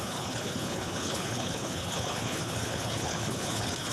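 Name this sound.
truck engine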